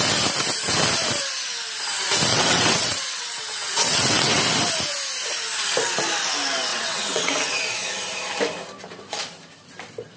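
Handheld electric circular saw cutting through 18 mm plywood in several bursts, each with a falling whine as the motor slows. A few light knocks near the end.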